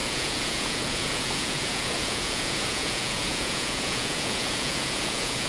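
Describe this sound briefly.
Rushing water of a waterfall pouring over rock ledges into rapids: a steady, unchanging rush of noise.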